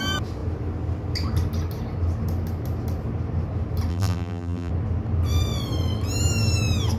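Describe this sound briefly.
Kitten meowing.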